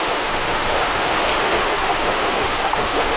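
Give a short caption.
Shallow river running over gravel: a steady, even rushing of water.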